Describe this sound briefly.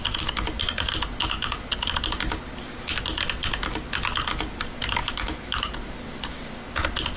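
Two-handed typing on a custom DZ60 60% mechanical keyboard with a polycarbonate plate and case, lubed Hako Royal True switches and HKGaming Chalk keycaps.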